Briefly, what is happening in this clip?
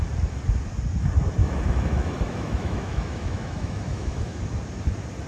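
Sea surf washing up on a sandy beach.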